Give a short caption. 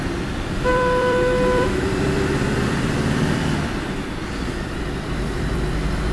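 Steady low engine and road rumble inside an Eicher-chassis sleeper bus moving through town traffic.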